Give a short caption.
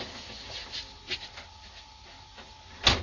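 Scattered clicks, knocks and rustling inside a stationary rally car's cabin.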